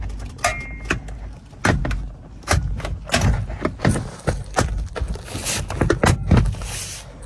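Driver's airbag module being pressed into a Peugeot Partner steering wheel: a series of about a dozen sharp, irregular plastic clicks and knocks as it is lined up and snaps into its retaining clips.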